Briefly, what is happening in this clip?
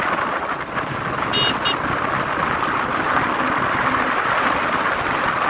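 Steady rush of wind and road noise from a motorcycle cruising at speed on an open highway.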